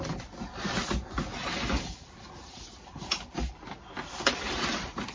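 Cardboard box being handled and opened: scraping and rustling as the lid is worked loose and slid off, with small taps and one sharp knock near the end.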